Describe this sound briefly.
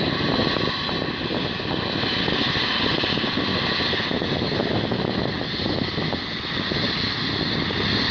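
Boeing 777-300ER's two GE90-115B turbofans running at taxi power as the jet taxis past: a steady jet rush with a high whine from the fans.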